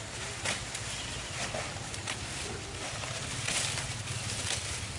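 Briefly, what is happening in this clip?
A hand tool chopping.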